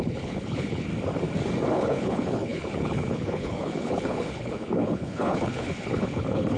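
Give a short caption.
Small wind-driven waves splashing and breaking on a lakeshore, with wind gusting on the microphone.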